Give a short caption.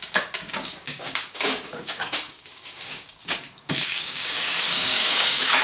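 Utility knife blade scraping along the freshly cut edge of a plexiglass (acrylic) sheet to smooth it: a run of short scraping strokes.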